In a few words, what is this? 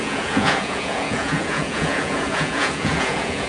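hair dryer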